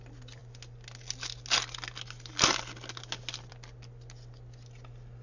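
Foil trading-card pack wrapper crinkling and tearing as it is opened by hand: a run of crackles starting about half a second in, with two louder rips near the middle, over a low steady hum.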